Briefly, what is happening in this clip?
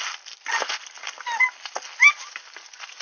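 Crumpled packing paper crinkling and rustling as it is pulled out of a cardboard box.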